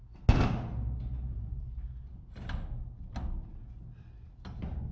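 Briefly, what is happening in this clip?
Metal clanking and knocking as a garage door cable drum and torsion spring are worked along the steel torsion shaft.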